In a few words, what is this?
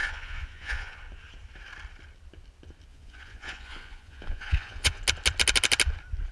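paintball gun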